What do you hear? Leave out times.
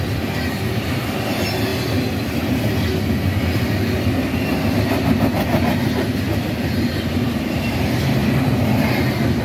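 Double-stack container train's well cars rolling past close by: a loud, steady rumble and clatter of steel wheels on the rails, with a faint wheel squeal now and then.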